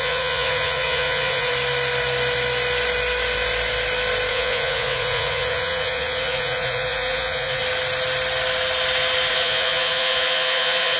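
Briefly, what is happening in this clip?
Home-built CNC router cutting a groove in plywood.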